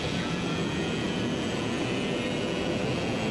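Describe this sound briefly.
Airliner turbofan jet engine running: a steady rumble under a high whine that slowly falls in pitch.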